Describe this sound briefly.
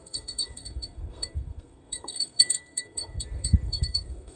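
A small bell on a dog's collar tinkling in quick, irregular jingles as the dog works its head through blueberry bushes, with bursts of low rustling from the bushes.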